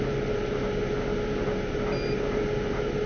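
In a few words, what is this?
fan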